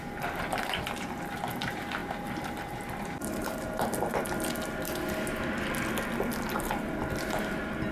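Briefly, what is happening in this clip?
Thick cake batter with crushed Oreo cookies being stirred in a bowl: irregular small wet clicks as the utensil works through the mixture.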